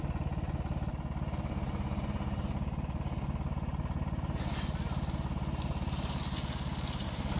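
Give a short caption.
A New Holland compact orchard tractor's diesel engine runs steadily while its towed branch sweeper's rotary brush spins, sweeping pruned twigs and soil.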